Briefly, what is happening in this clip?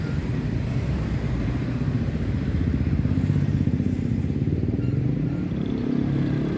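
Road traffic with a motor engine running close by, most likely a motorcycle.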